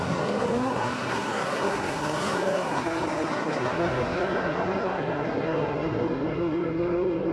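Dodge Challenger launching at wide-open throttle, its engine note climbing hard and then dropping at upshifts about three and five seconds in, before holding steady as the car pulls away down the track.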